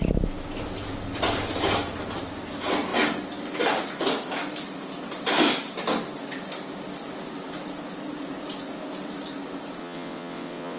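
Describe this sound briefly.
Meat frying in a pan with a steady sizzle over a low hum.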